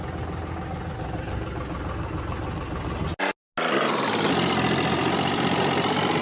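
Tractor's diesel engine running with a low, steady sound. After a brief cut to silence about three seconds in, the engine runs louder and higher-pitched as the tractor drives.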